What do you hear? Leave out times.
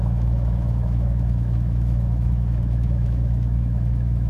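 1982 Ford F-150 engine and drivetrain droning steadily inside the cab while driving along a snow-covered road.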